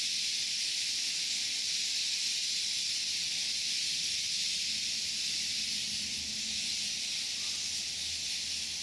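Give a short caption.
Dense, continuous chattering din of thousands of white-cheeked starlings gathering at a roost, blending into one steady high-pitched hiss.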